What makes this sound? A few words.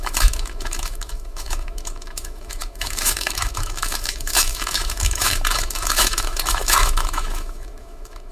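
card pack wrapper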